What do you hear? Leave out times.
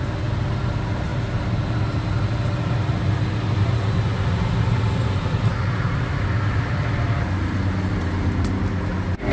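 Loud, steady hum and air rush of running workshop machinery.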